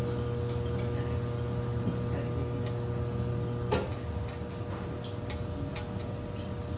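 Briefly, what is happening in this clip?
Garlic slices frying in oil on a steel teppanyaki griddle, with a faint sizzle over a steady low hum. A few sharp clicks of a metal spatula and fork against the griddle.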